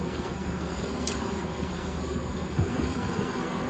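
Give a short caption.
Steady hum of a honeybee colony in an open long hive, with a few light clicks and knocks as the wooden boards are handled.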